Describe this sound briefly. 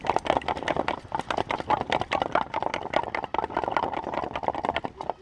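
Raw eggs being beaten by hand in a small metal bowl: a rapid, steady clicking and tapping of the utensil against the bowl.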